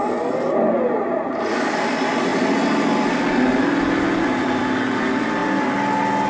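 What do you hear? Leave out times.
Heng Long Leopard 2 RC tank's sound unit playing its simulated tank-engine sound, mixed with the whine of its electric drive motors and gearboxes as it drives over grass; the engine note steps up and down in pitch with the throttle.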